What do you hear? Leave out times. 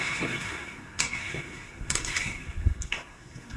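Irregular light metallic clicks and clinks of hand tools working on a Mitsubishi 4D33 diesel engine during valve-clearance adjustment.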